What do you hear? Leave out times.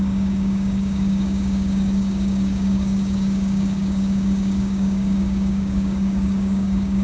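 Steady machine hum: one low, unchanging tone over a light hiss, running without a break.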